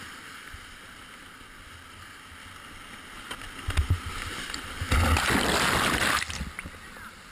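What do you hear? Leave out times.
Whitewater rapids rushing around a kayak, heard from the boat.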